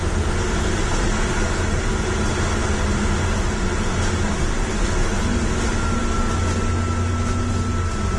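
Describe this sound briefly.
Bus running along the road, heard from inside: a steady low engine and road rumble, with the engine pitch rising briefly a few times.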